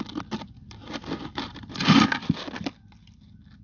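Irregular rustling and crackling, with a louder rustle about two seconds in; it stops suddenly about three seconds in.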